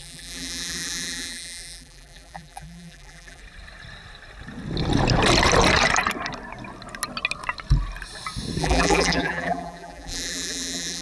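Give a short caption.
A diver breathing underwater through a scuba regulator.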